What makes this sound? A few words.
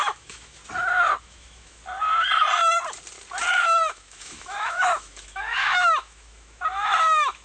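rooster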